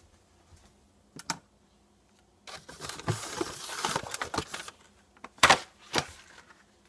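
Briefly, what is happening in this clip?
Household handling noises: a scatter of sharp knocks and thuds as things are picked up and set down, with two stretches of rustling in between.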